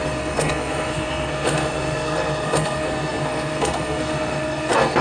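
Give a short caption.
Lathe drive plate being unscrewed from the spindle nose and taken off.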